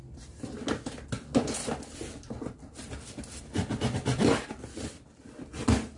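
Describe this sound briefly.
Taped cardboard shipping box being cut and opened by hand: irregular scraping and rustling of cardboard and packing tape.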